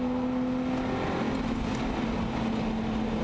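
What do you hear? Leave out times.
BMW 525i E34's 2.5-litre 24-valve Vanos straight-six, heard from inside the cabin while driving hard on track. The engine note climbs steadily under throttle, drops back a few times and climbs again.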